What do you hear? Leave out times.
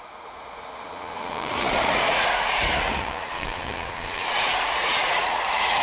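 EU07 electric locomotive hauling a passenger train past at speed.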